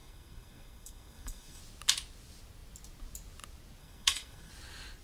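A handful of faint, sharp clicks from a computer mouse and keyboard while values are set in a software dialog, the two loudest about two and four seconds in, over near-silent room tone.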